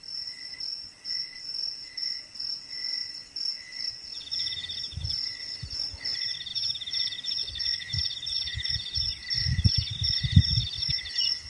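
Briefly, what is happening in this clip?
Forest insects calling.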